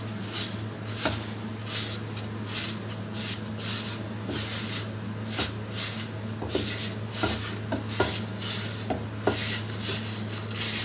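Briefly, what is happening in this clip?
A hand rubbing wheat flour, semolina and ghee together in a steel bowl.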